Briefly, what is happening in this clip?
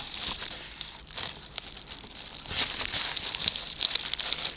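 Bubble wrap being pulled out and handled.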